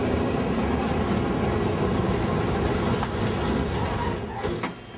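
Old-style Dalian electric tram running on its rails, a loud steady rumble that drops away about four and a half seconds in, followed by a few sharp clicks.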